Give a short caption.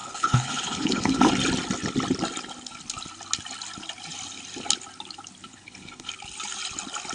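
Water heard underwater in a swimming pool: muffled rushing and bubbling as a swimmer moves through it, swelling in several surges.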